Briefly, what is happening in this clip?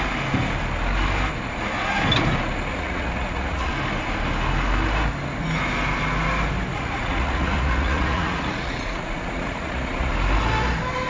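CAT wheel loader's diesel engine running and revving under load as its log grapple works logs off a truck.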